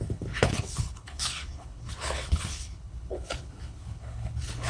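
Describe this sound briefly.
Pages of a hardcover sticker book being turned one after another: paper swishing and rustling in short, irregular strokes, over a faint low hum.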